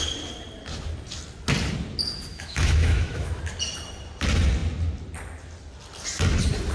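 Basketball bouncing on a hardwood gym floor: several heavy, echoing bounces spaced one to two seconds apart, with short sneaker squeaks on the court between them.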